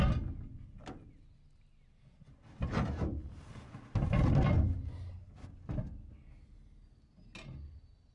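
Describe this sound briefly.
Knocks and thuds on an aluminium tabletop as a shopping bag is unpacked and a cast iron camp oven is set down, with rustling of the bag.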